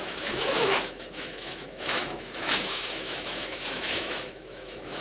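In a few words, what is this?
packaging rustle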